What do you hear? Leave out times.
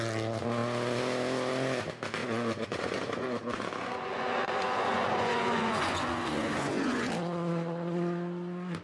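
Rally cars at full speed on a tarmac stage, one after another: engines revving hard and climbing through the gears, the pitch dropping back at each upshift, with sudden jumps in sound as one car gives way to the next.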